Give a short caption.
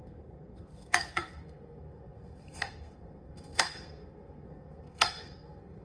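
Chef's knife chopping broccoli and cauliflower on a cutting board: about five sharp, irregularly spaced knocks of the blade striking the board, the first two close together.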